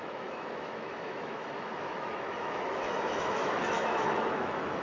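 Eurotram low-floor tram running along its rails, its noise growing louder to a peak about four seconds in, with a few light clicks from wheels on rail joints.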